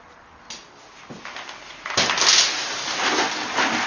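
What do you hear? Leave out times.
Angle grinder with a cutoff wheel cutting through thick steel rebar.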